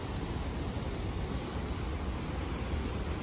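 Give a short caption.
Cyclone wind and storm surf on a flooded shore: a loud, steady rush of noise, with a heavy low rumble of wind buffeting the microphone.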